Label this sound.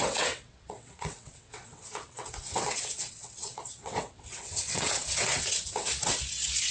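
plastic wrap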